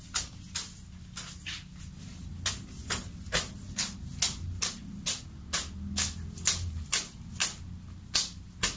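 A bundle of fresh medicinal herbs struck against a person's body again and again, about two sharp leafy swats a second, in a ritual cleansing of the aura.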